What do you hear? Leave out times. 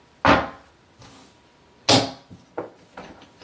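Casino chips clacking as they are picked up, stacked and set down on a craps layout.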